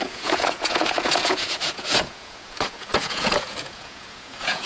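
Cardboard box being torn open: a quick run of crackling rips in the first two seconds, a sharp knock about three seconds in, then a softer rustle of the cardboard flaps.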